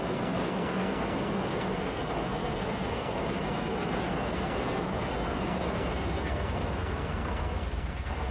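Electric commuter train passing close by, a loud steady rush of wheels on rails.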